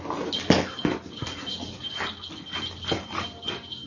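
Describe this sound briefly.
Labrador puppy growling and snuffling as it worries a soft toy, with scattered clicks and knocks of its claws and the toy on a tiled floor.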